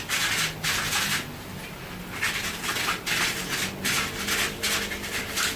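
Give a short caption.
Paintbrush bristles being scrubbed and worked in a bucket of hot soapy water.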